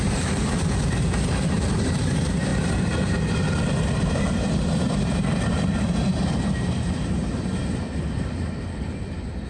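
Freight train cars, covered hoppers and tank cars, rolling past at speed: a steady rumble of steel wheels on the rails. It fades over the last few seconds as the end of the train goes by.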